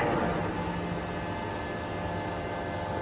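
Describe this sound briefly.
Hydraulic power unit humming steadily as it drives a rotating excavator wood grapple through its turning and jaw movements.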